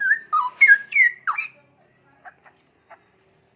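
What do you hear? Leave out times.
Young straw-headed bulbul (cucak rowo) singing.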